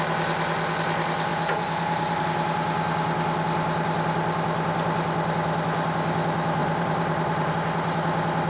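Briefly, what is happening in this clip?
Fire engine's engine running steadily at constant speed: a low hum with a steady whine above it.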